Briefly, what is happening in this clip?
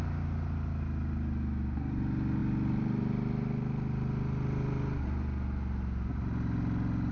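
Honda Rebel 1100's parallel-twin engine running under way on a twisty road, its note changing pitch in steps several times as the rider works the throttle through the corners.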